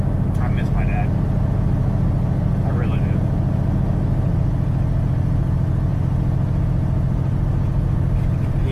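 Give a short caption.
Semi truck's diesel engine running steadily at highway speed, heard from inside the cab as a continuous low drone.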